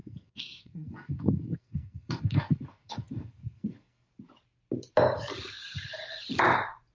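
A man in a coughing fit: a run of short coughs, then a longer, rougher cough about four and a half seconds in.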